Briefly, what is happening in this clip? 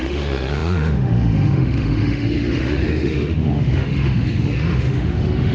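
Motocross dirt bike engines racing on the track, several engines revving at once with their pitch rising and falling again and again.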